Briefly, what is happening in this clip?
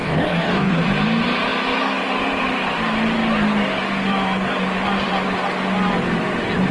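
Lifted GMC pickup's engine revving hard as it drives through a mud pit, its pitch rising and falling again and again.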